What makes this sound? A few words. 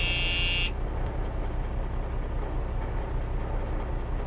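horn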